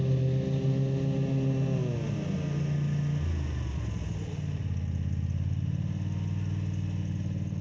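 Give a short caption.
Engine of a Bad Boy Revolt 36-inch mower running while it cuts grass.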